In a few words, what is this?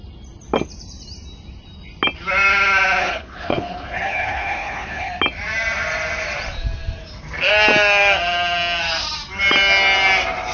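sheep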